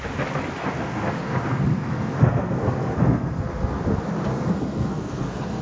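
Rolling thunder rumbling low, swelling just after the start and easing off near the end, over steady falling rain.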